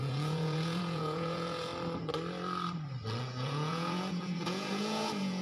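1000cc-class tubular off-road buggy engine revving hard, its pitch sweeping up and down. The pitch drops sharply about three seconds in and again near the end.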